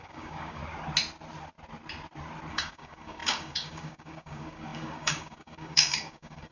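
Light, sharp clicks and scrapes of small metal and plastic parts on a Honda XR50 mini dirt bike being worked by hand during a tear-down, about five of them, the loudest near the end, over a steady low hum.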